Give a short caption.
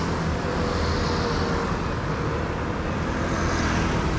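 Road traffic: cars and scooters passing, a steady rumble of engines and tyres.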